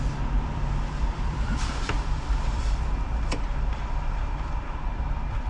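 Steady low rumble of a car cabin with the engine running, with two sharp clicks about a second and a half apart near the middle.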